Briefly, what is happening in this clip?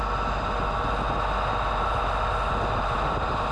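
A 4,000 PSI tow-behind sewer jetter's engine and high-pressure pump running steadily under load while jetting a grease-clogged sewer line.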